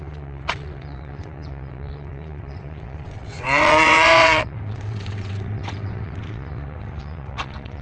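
A cow mooing once, a single call about a second long midway through, over a steady low hum.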